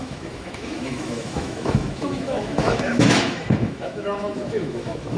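Cardboard boxes set down onto a concrete floor: two thuds about half a second apart, around three seconds in, over men's voices chatting in a large room.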